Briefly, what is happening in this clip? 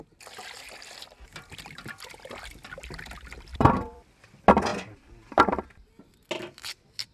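Yellow peas frying in oil in an iron kadai with a faint sizzle. A metal slotted skimmer clinks and knocks against the iron and aluminium pots, some strikes ringing briefly, as the fried peas are scooped out.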